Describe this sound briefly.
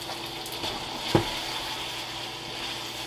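Spaghetti with egg and cheese sizzling in a hot frying pan while being tossed and stirred with chopsticks, a steady frying hiss.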